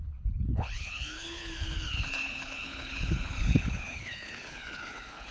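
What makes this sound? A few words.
ducted fan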